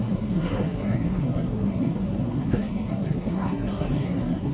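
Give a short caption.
Metro-North Comet V commuter coach rolling slowly into a terminal platform, heard from inside: a steady low rumble of wheels and running gear with scattered clicks.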